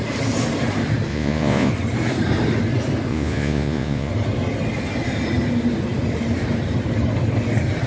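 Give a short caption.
Double-stack intermodal container train rolling past at speed: a steady, loud rumble of steel wheels on rail, with a faint high ringing tone and a few sharp clicks as wheels cross rail joints.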